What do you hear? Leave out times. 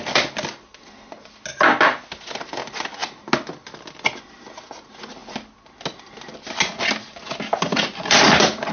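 Stiff clear plastic clamshell packaging being cut with a knife and pried apart by hand: irregular crackling and clicking of the plastic.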